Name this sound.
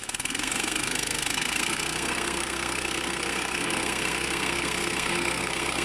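chipper engine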